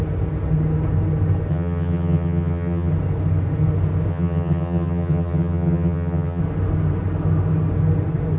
Maribor, Slovenia - one square meter: handrail support poles, fourth pair
a series of poles along the riverside that once supported handrails for a now-overgrown staircase down to the waters edge. the handrails are now gone, leaving the poles open to resonate with the surrounding noise. all recordings on this spot were made within a few square meters' radius.